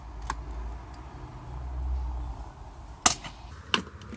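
Sharp metallic clicks and taps of a small screwdriver and tools against a phone's metal frame. One small click comes about half a second in, the loudest about three seconds in, and another a moment later, over a low rumble of handling in the first half.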